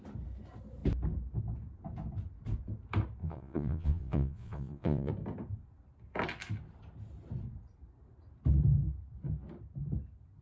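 Irregular knocks, clunks and rattles of hands-on work on the wiper-motor installation, with a brief scrape about six and a half seconds in and a heavier thump about eight and a half seconds in and again near the end.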